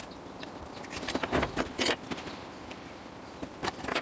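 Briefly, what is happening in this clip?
Scattered clicks and knocks as a steel rule and a block of oak are handled and set down on a wooden workbench.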